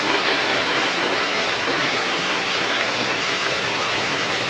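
Water rushing over a low concrete river weir, a steady, even rush.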